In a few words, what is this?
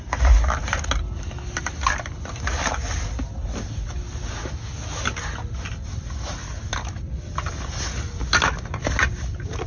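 plastic blocks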